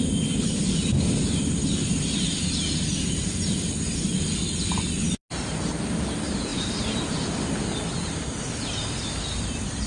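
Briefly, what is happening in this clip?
Forest ambience.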